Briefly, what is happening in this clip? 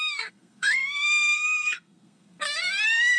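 Black-and-tan puppy howling.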